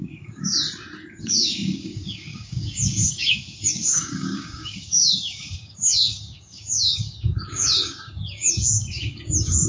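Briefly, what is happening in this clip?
Small songbirds chirping.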